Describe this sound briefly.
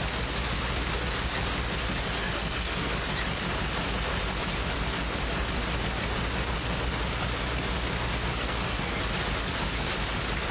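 Keck-Gonnerman threshing machine running steadily and loudly while threshing rice.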